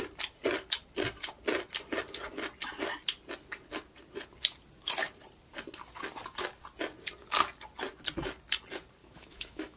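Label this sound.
eating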